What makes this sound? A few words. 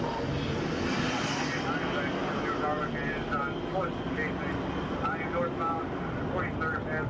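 car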